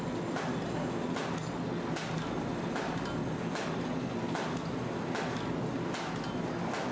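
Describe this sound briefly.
Automatic paper bag making machine running.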